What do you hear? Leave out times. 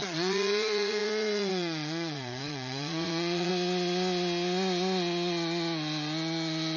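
Stihl MS 400 C two-stroke chainsaw running at high revs while cutting through logs, a new saw in its break-in period.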